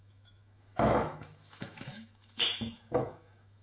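Handling sounds at a kitchen worktop: a sharp knock about a second in, then two shorter clatters as a plastic squash bottle is picked up and its screw cap taken off and set down.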